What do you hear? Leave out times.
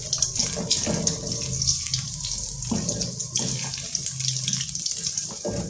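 Crinkle-cut plantain slices sizzling in hot oil in a wok.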